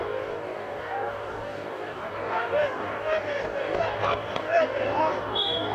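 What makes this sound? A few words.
shouting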